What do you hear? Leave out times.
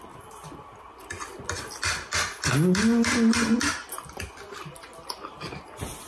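Close-miked eating.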